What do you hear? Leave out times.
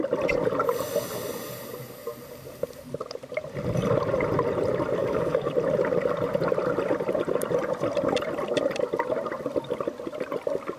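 Scuba diver breathing through a regulator underwater.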